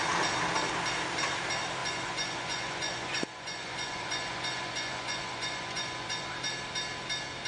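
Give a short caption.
Level crossing warning bell ringing over and over in an even rhythm.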